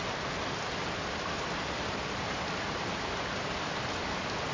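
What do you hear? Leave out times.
Steady rain falling: an even hiss with a few faint drop ticks.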